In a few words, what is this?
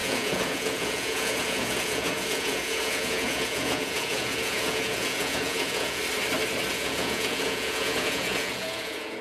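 bandsaw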